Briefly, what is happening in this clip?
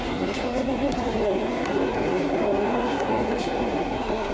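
Passenger train running at speed, heard from inside a carriage by the door: a steady rushing rumble of wheels on rail, with a few faint ticks.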